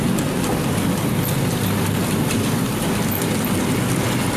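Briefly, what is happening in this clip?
Model railway goods train running along the track behind a model steam locomotive: a steady low hum with scattered light clicks and patter.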